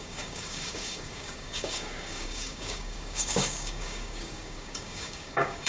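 A metal spoon and mesh sieve clink lightly over a stainless steel mixing bowl. About five and a half seconds in there is a brief, loud metallic clatter, as of the sieve knocking against the bowl.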